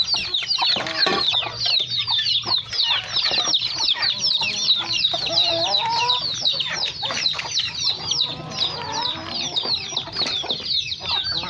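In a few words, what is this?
chicken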